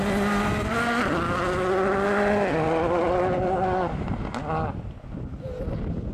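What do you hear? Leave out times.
Rally car engine revving hard as it passes.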